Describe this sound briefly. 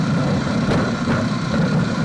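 Predator 212 single-cylinder four-stroke engine in a VW Baja Bug running hard as the car drives over rough ground, with occasional knocks from the body over bumps.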